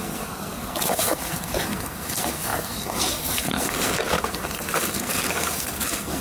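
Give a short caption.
Pigs chomping strawberries and snuffling through the grass. Irregular wet chewing and rooting noises.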